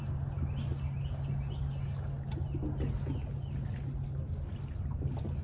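Birds chirping in short, scattered calls over a steady low hum.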